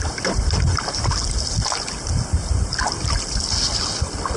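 Canoe paddling on calm water, faint: the paddle dipping and dripping, with a few light ticks and knocks.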